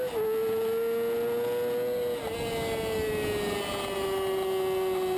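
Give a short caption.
Middleweight supersport race bike's engine running hard at high revs, recorded onboard with wind rushing over the fairing. The pitch rises and falls slowly through the corners.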